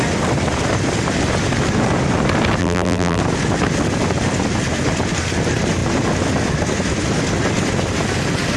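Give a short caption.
Motorboat engine running steadily while the boat moves along the water, with wind buffeting the microphone.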